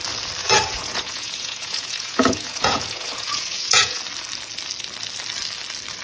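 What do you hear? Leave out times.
Steak fajita strips with sliced red peppers and onions sizzling steadily in a frying pan while being stirred, the metal spatula clicking sharply against the pan a few times.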